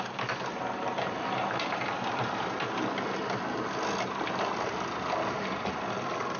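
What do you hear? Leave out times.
O scale model train running along the track: a steady mechanical whir of the motor and gears with scattered clicks from the wheels and track.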